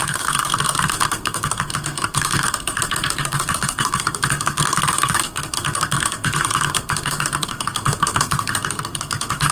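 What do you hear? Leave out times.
Mechanical keyboard being typed on in fast runs of keystrokes.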